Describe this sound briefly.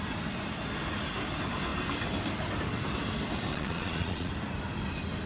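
Double-stack intermodal freight train cars rolling past at speed: a steady rumble and rattle of wheels on rail, with occasional sharp clicks.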